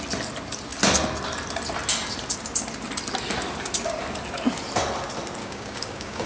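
Two bottle-fed Shetland lambs sucking milk from bottle nipples, with irregular wet slurping and smacking clicks.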